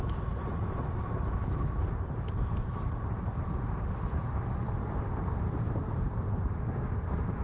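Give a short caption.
Fat bike rolling along an asphalt path: a steady low rumble of wind and tyre noise on the bike-mounted camera's microphone, with a faint drifting tyre hum and a few light clicks.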